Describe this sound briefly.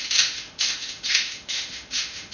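Hand-twisted pepper mill grinding black peppercorns.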